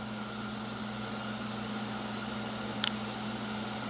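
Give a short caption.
Steady hiss and low hum of a saucepan of water heating toward the boil on an electric coil burner.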